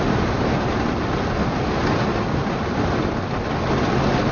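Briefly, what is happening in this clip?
Steady rain falling in a thunderstorm: an even hiss that dips slightly in level a couple of times.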